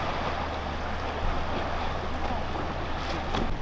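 A ferry boat's engine hums low and steady under a steady wash of outdoor noise. The hum ends near the end, with a sharp knock.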